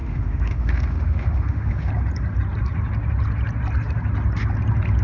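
Steady low hum with trickling water, from a swimming pool's circulation running.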